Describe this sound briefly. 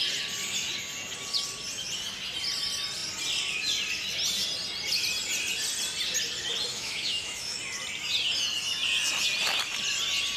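Orange-headed thrushes singing in contest cages: a dense, continuous stream of quick, varied whistled phrases and chatters, several songs overlapping.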